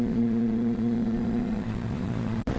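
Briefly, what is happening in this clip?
Suzuki GSR 600's inline-four engine running under way with wind noise from riding.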